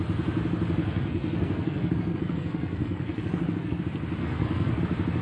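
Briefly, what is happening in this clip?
Small motorcycle engines running in slow, crowded traffic. The nearest bike sits right by the microphone and gives a loud, steady rumble.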